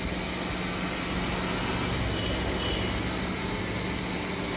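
Steady urban background noise: a low traffic rumble with a constant low hum.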